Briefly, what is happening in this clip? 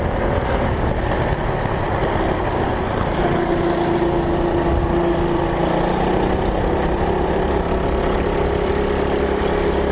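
Small single-cylinder petrol engines of a go-kart and mini bike running on the move, the engine note shifting up and down in pitch with the throttle.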